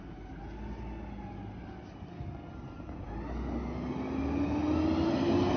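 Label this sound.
garbage truck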